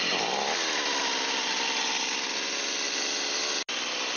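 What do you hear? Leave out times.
An eight-year-old Stihl chainsaw running at high revs, cutting wood.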